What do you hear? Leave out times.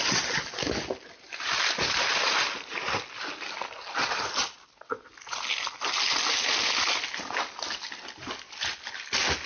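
Shiny gift wrapping crinkling and rustling in irregular bursts as a Belgian sheepdog (Groenendael) noses and tears into it to unpack a toy.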